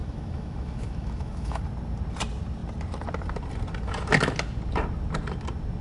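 Scattered light clicks and taps, with a brief louder clatter a little over four seconds in, over a steady low hum.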